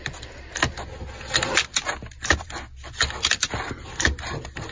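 Metal levers and catches of a Honda Odyssey power sliding door latch assembly clicking and clacking irregularly as they are worked back and forth by hand. The latch is gummed up with dried factory grease and freshly sprayed with penetrating oil to free it.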